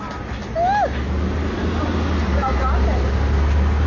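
Low, steady engine rumble of a road vehicle in the street. It starts about a second in and grows louder, under crowd chatter and a short rising-and-falling call.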